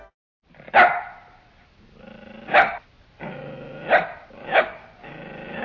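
A dog barking and growling: five sharp barks, with snarling growls between the later ones.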